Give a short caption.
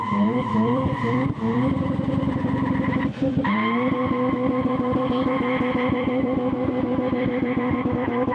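Rotary engine of a Mazda REPU pickup revving up and down.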